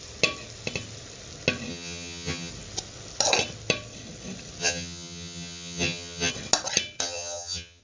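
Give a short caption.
Spoon scraping and knocking against a plate as boiled rice is dropped into a pot of hot oil, with a steady frying sizzle underneath.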